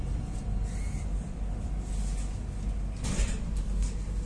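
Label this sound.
tram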